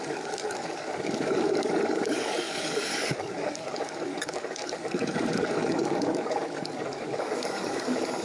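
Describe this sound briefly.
Scuba diver breathing through a regulator underwater.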